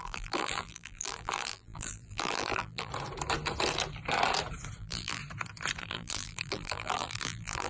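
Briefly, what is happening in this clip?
Thin, crunchy soap plates being snapped and broken between the fingers: a run of irregular crisp cracks and crackling crunches.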